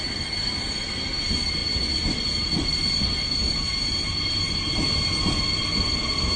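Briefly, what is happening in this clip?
SNCF B 82500 (Bombardier AGC) multiple unit rolling slowly into the platform.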